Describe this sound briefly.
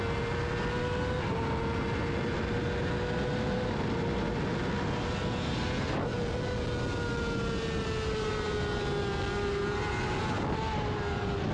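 Honda CBR600 inline-four engine racing at high revs.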